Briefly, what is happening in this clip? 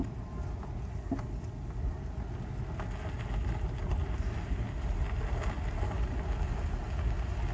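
Car driving slowly on a gravel road, heard from inside the cabin.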